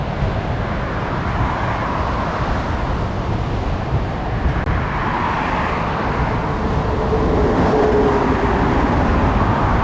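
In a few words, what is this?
surf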